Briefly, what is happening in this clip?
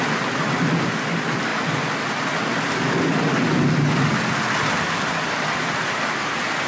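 Steady rain during a thunderstorm.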